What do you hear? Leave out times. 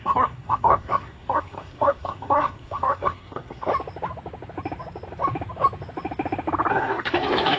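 White-breasted waterhen calls.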